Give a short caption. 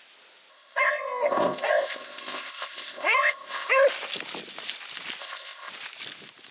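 Beagle giving tongue on a hare's track.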